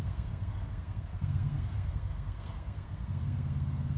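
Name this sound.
engine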